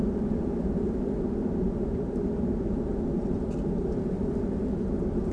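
Steady low drone of a distant engine running at an even speed, with a couple of faint high clicks late on.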